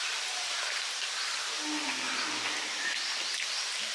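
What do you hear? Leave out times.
Close-up eating sounds of rice eaten by hand: frequent short wet smacks and clicks from chewing and from fingers mixing rice on the plates, over a steady hiss.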